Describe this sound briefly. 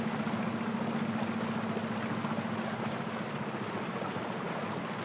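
Mountain stream rushing and splashing over rocks in a steady wash of water noise.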